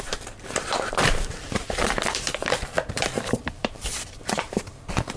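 Paper pouch of cacao powder being pulled open and handled, crinkling and rustling, loudest about a second in.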